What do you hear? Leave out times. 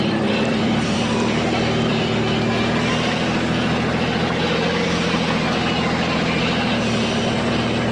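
Engine of a 1993 Chevy S10 Blazer, a 4.3-litre V6, heard from inside the cab while driving a dirt trail. It runs steadily.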